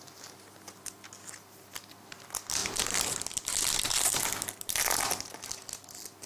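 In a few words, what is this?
foil wrapper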